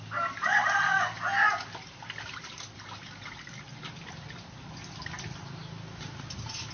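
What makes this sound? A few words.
chickens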